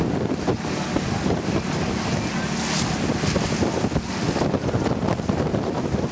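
Wind buffeting the microphone, a dense, steady low rumble with no distinct tones.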